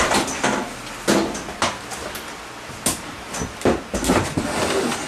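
Wooden wall cabinet knocking and bumping as it is pulled and worked at while still held tight to the wall: a handful of sharp knocks about a second apart over handling noise.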